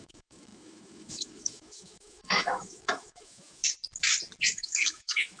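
Potato slices frying in hot oil in a skillet, the oil crackling and popping irregularly, with one louder sharp crack about two seconds in.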